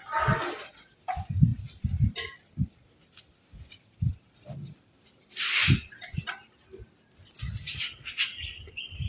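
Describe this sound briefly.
Irregular scraping and rubbing strokes of hard material against hard material, with occasional dull knocks.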